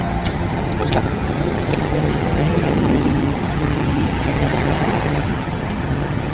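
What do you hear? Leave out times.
Street traffic noise: cars and a trolleybus passing along the road, swelling and easing, with faint voices of passers-by.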